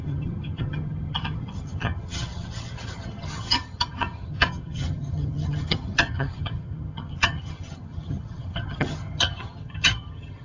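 Hand tools working on a car's disc brake caliper: a metal wrench and flat blade scraping and clicking against the caliper and its bolt. The clicks and scrapes are irregular, over a low rumble.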